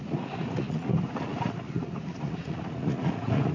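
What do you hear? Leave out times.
Subaru cabin noise while driving through deep, rutted snow: a low rumble with irregular thumps and knocks as the car jolts over the snow ruts.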